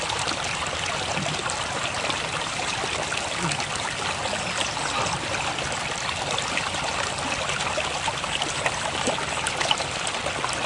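A steady flow of water pouring and splashing into a shallow muddy pool, the water-flow line that feeds a bamboo fish trap.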